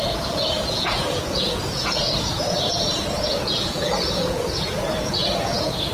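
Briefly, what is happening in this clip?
A large flock of small birds chirping continuously, many short calls overlapping, over a steady low background rumble.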